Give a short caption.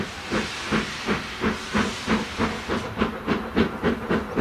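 Steam locomotive No 34 working a train.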